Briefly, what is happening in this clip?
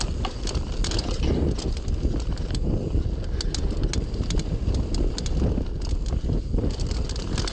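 GT Sanction full-suspension mountain bike ridden fast down a rough dirt and rock trail, heard close up from the rider's chest: a continuous low rumble of wind and tyres on the dirt, with constant rattling, clicks and knocks from the chain and frame over rocks and bumps.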